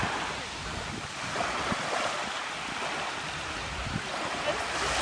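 Wind buffeting the microphone over small waves washing at the water's edge, swelling and easing every couple of seconds.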